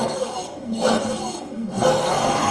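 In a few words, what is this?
electric ducted fan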